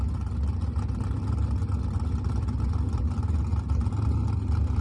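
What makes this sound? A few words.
car engine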